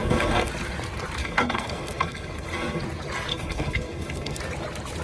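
A long metal ladle stirring a large pot of simmering mutton and gravy, the thick liquid sloshing, with sharp clanks of the ladle against the pot at the start and about a second in.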